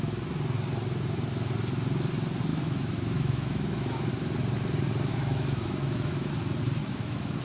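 A motor engine running steadily with a low rumble. Two brief high-pitched sounds cut in, one about two and a half seconds in and one near the end.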